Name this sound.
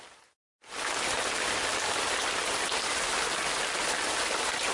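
rain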